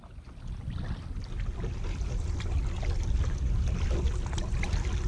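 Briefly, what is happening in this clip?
Kayak paddle strokes, the blades dipping and splashing in the river water, over a steady low rumble.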